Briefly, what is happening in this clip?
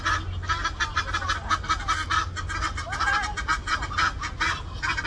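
A pair of Egyptian geese calling back and forth without pause, a fast, harsh run of honks and cackles.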